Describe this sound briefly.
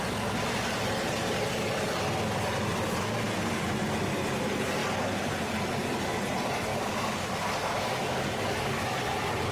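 Built 502 cubic-inch big-block Chevrolet V8 crate engine idling steadily.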